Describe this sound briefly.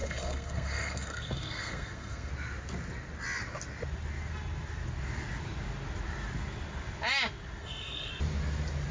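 Crows cawing on and off.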